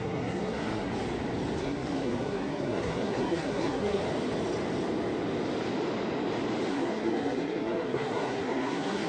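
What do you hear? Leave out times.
New York City subway train pulling out of an underground station: the running noise of the cars on the rails builds and holds loud as they pass.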